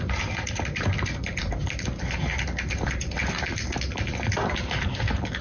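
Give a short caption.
Boston Terrier puppy eating eagerly from a food bowl.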